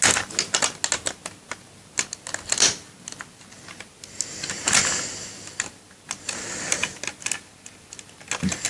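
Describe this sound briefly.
Plastic Lego pieces of a Lego Hogwarts Express passenger wagon clicking and clattering as it is handled and pried open, in irregular bunches of clicks with a few sharper snaps.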